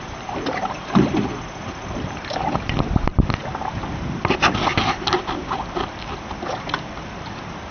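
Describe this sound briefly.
Choppy seawater slapping and splashing close by, uneven, with scattered sharp knocks.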